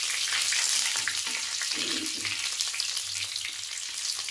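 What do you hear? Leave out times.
Oil sizzling and crackling in a non-stick frying pan as crushed kayyonni (false daisy) and tulsi leaves fry in it, with a spoon stirring and scraping through the pan. The oil is boiling to cook the herbs down for a medicated hair oil.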